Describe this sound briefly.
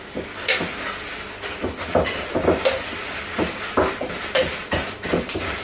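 Wire whisk stirring melted butter and sugar in a glass mixing bowl, the wires clinking and scraping against the glass in irregular strokes that start after a short quiet opening.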